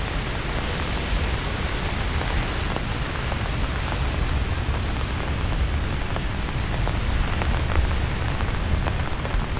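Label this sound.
rain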